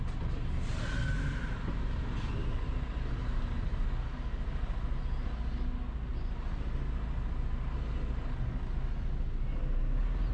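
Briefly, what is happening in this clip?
Truck tractor unit's diesel engine running steadily.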